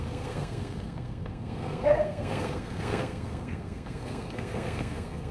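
Rustling and flapping of a Six Moon Designs Lunar Solo tent's fabric as it is lifted and shaken out, with a few louder rustles about one and a half to two and a half seconds in.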